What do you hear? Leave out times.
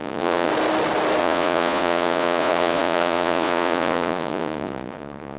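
Electric motor and propeller of an E-flite Maule M7 radio-controlled plane, heard from a camera on board: a steady whine over heavy wind rush on the microphone.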